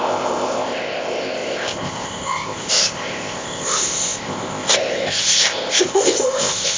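Canister vacuum cleaner running steadily, its dusting-brush nozzle worked over socks, with a few knocks of the nozzle. A wavering tone comes in over the motor in the last two seconds.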